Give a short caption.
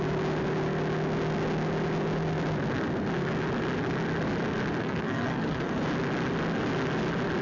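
Motorcycle running steadily down the road under a heavy rush of wind and road noise on the dash camera's microphone.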